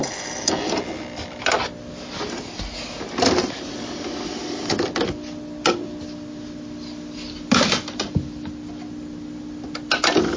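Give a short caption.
Old DVD player's disc drive working on a disc.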